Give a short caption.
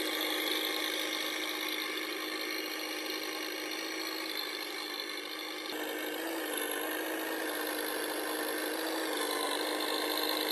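Simulated V8 engine sound from the RC Humvee's onboard sound unit.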